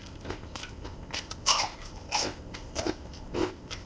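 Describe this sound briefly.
Close-miked chewing of beef biryani eaten by hand.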